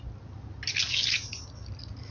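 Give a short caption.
Kittens' paws and claws scrabbling and scratching on a plastic sheet as they play.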